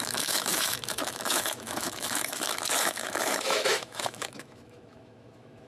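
Foil wrapper of a 2014 Topps Tribute baseball card pack being torn open and crinkled by hand: a dense crackle of crumpling foil that stops about four and a half seconds in.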